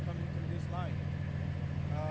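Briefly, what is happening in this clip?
Semi truck's diesel engine idling steadily, a loud, even low drone.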